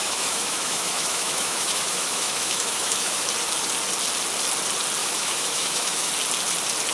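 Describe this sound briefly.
Steady rain, an even hiss of many falling drops, used as relaxing background ambience.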